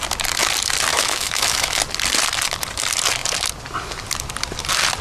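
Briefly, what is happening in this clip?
Plastic snack-bar wrappers crinkling as the packets are handled and pulled out of a canvas bag.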